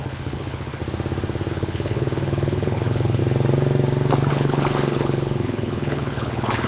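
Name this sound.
engine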